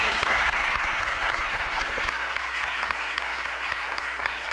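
Audience applause, many hands clapping together, loudest at the start and gradually dying down.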